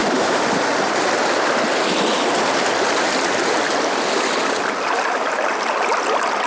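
Fast, shallow river current running over stones and around a wader's legs: a steady rushing of water.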